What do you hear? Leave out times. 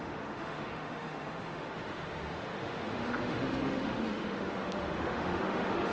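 A train approaching along the line: a steady rumble of wheels on rail that grows gradually louder.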